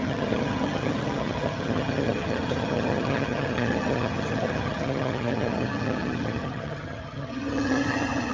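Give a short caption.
Caterpillar D6R XL bulldozer's diesel engine running hard, its pitch dropping and climbing again several times as the load and throttle change.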